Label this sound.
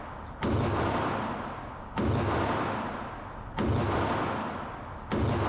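pistol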